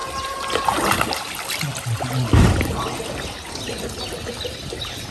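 Shallow, muddy water trickling and splashing as a cast net is hauled through it, with scattered small splashes and one sudden thump about halfway through.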